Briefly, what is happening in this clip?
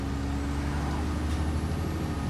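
Alexander Dennis Enviro400 double-decker bus heard from inside the lower deck, its diesel engine and drivetrain droning.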